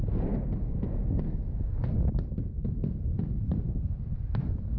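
Aerial fireworks shells bursting: a steady run of irregular sharp cracks and pops over a continuous low rumble.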